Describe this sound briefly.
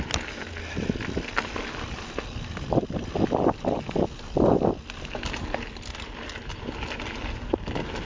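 Mountain bike riding along a dirt singletrack: a steady rumble of tyres on dirt and leaves with the bike rattling, and wind buffeting the microphone.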